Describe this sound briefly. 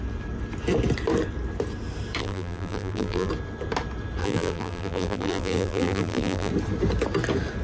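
Irregular clicks and light knocks of metal parts and tools being handled while refitting a scooter's luggage rack and handle, over a faint low hum.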